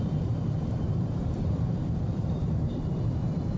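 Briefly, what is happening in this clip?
Car cabin noise at steady road speed: a steady low engine drone and tyre rumble, heard from inside the car.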